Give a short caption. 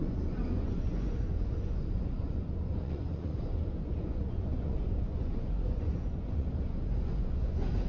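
Konstal 805Na tram car getting under way and running along the track, heard from inside the car.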